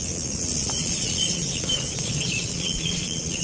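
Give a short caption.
Steady, high-pitched chorus of field insects.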